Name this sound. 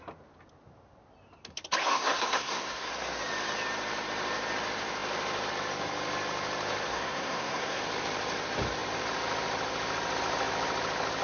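car engine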